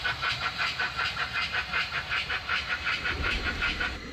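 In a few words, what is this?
steam locomotive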